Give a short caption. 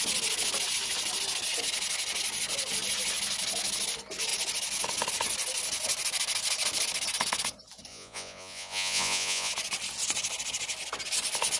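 Hand wet-sanding of a motorcycle helmet shell: sandpaper scrubbed rapidly back and forth over the wet finish, a steady scratchy hiss. It stops for several short pauses.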